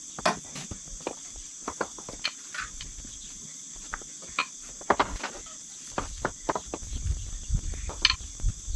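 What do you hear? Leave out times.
A steady high-pitched insect chorus.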